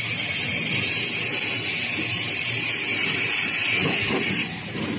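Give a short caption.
Facial tissue production line machinery running: a steady high hiss with irregular mechanical knocks and clatter from the folding and packing mechanisms.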